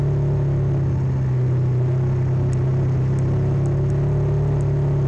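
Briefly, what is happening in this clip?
ATV engine running at steady trail speed.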